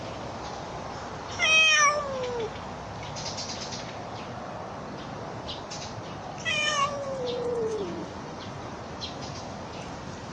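Orange-and-white tabby cat meowing twice, each a drawn-out call that slides down in pitch. The first, about a second in, is the louder; the second, about five seconds later, is longer and trails off lower.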